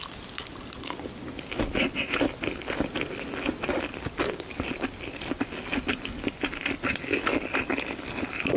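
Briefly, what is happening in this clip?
Close-miked chewing with many small wet mouth clicks as rice and shumai are eaten.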